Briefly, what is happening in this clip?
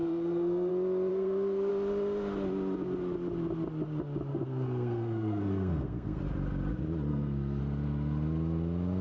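BMW S1000XR's inline-four engine running under way.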